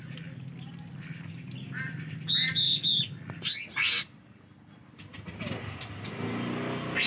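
Songbird calls: a quick series of sharp chirps about two and a half seconds in, then fast rising whistled notes, with two more rising calls near the end. Underneath, the low drone of a passing motor vehicle fades out midway and swells again toward the end.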